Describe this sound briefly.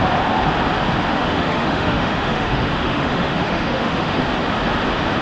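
Water rushing steadily down a water slide, an even noise with no breaks.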